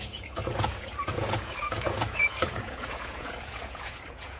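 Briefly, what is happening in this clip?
Water trickling and splashing from a hand pump into a stainless steel bowl, with scattered clicks and knocks as hands scrub the bowl out.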